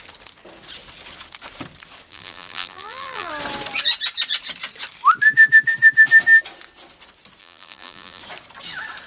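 Wild parrots, among them Australian king parrots, calling at close range: a gliding call about three seconds in, a quick run of high chirps just after, then a high, steady whistle held for about a second.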